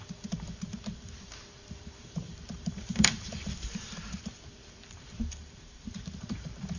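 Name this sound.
room tone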